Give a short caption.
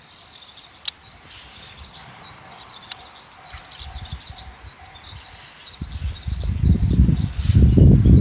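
Continuous rapid high chirping from birds or insects in the surroundings.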